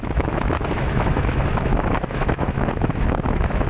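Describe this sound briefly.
Strong typhoon wind buffeting the microphone: a loud, continuous rushing noise with a deep rumble underneath, rising and falling a little.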